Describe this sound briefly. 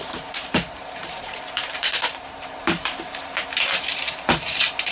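Plastic case of an electric bike battery pack being taken apart with a screwdriver: irregular clicks, scrapes and rattles of hard plastic and screws.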